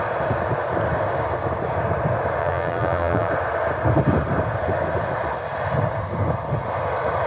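Steady drone of a Double L 973 potato harvester and the truck running beside it as they dig, with a few louder low rumbles about three and a half seconds in.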